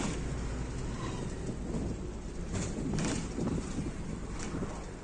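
Steady low rumble of a bus on the move, with a few short knocks or rattles.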